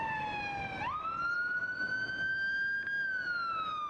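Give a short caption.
Scania fire engine's siren on a wail: a quick rise to its top pitch.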